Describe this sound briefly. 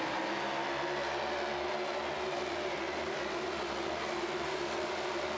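Pulling truck's engine running at high revs under full load as it drags a weight-transfer sled.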